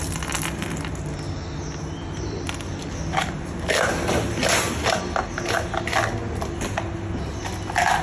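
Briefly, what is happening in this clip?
Small steel ball bearings clinking and rattling as they are picked through in a jar and set down on a concrete floor. The clicks come in irregular clusters.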